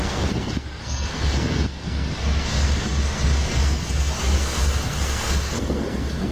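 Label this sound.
ship engine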